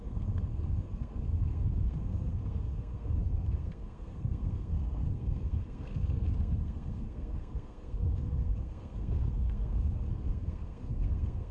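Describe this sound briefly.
Wind buffeting the microphone while riding a bicycle: a low, gusting rumble that swells and fades irregularly.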